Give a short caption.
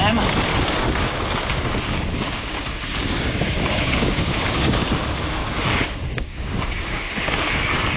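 Wind noise on a GoPro microphone with mountain bike tyres rolling on a dirt trail during a fast descent.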